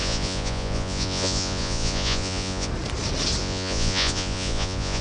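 Knitting in progress on circular needles: the needle tips click lightly against each other and the yarn rustles as purl stitches are worked, a steady soft rustle with small irregular clicks.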